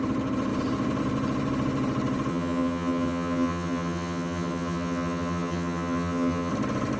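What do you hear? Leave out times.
Common rail injector test bench running steadily: the motor-driven high-pressure pump whirs while the Bosch common rail injectors fire in fast, even ticking at 160 MPa rail pressure during the full-load (VLI) test step.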